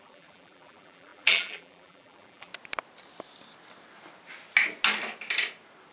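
Hard plastic toys knocking and clattering against a wooden shelf as a small child handles them: one loud knock about a second in, a few light clicks, then a cluster of knocks near the end.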